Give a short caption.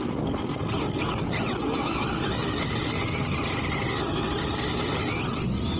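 Arrma Typhon RC buggy driving fast over desert sand, heard from a camera riding with it: a loud, steady rush of wind and tyres churning sand. Under it.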